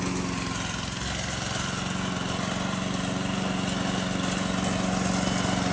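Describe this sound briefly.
Small gasoline engine of a remote-control tracked crawler lawn mower running steadily as the mower drives about, its level rising and falling a little.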